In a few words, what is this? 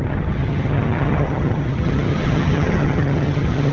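model airplane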